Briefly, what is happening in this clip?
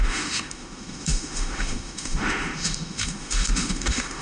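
Footsteps crunching through twigs and leaf litter on the forest floor.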